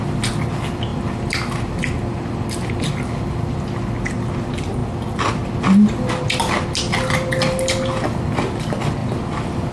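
Close-miked eating: biting and chewing of cold noodles and kimchi, with sparse sharp clicks of chopsticks and a spoon against a glass bowl, and one brief louder low sound about five and a half seconds in.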